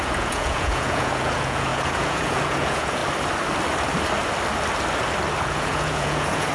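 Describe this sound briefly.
Fast, rough river water rushing steadily.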